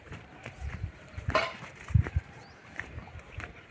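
Footsteps on bare soil, an irregular run of soft thuds, with two louder knocks about a second and a half and two seconds in.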